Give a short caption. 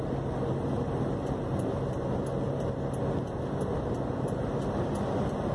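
Steady engine and tyre noise inside a car's cabin as it cruises along a highway, with a low, even hum.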